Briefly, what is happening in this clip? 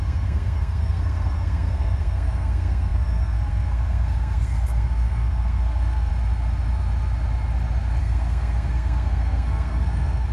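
CSX diesel-electric locomotive running with a steady low rumble as it leads a train of autorack cars slowly past.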